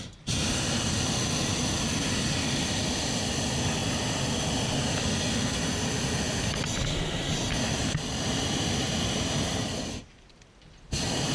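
Hot air balloon's twin propane burner firing in blasts. A brief burst comes right at the start, then a long burn of about ten seconds cuts off, and another blast begins about a second later. A few sharp clicks sound about six and a half to seven and a half seconds in.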